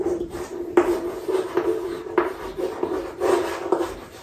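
Chalk scratching on a chalkboard as a sentence is handwritten, in faint, irregular strokes.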